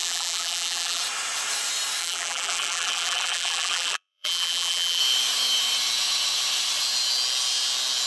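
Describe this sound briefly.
Electric angle grinder with a thin cut-off disc cutting through a steel chainsaw bar.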